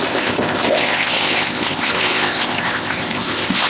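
Small waves lapping and trickling among the rocks at the water's edge: a steady wash of water with small splashes.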